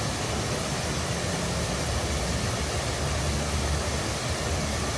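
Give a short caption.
Many water jets of a large show fountain spraying high and falling back into the pool: a steady rush of water and spray.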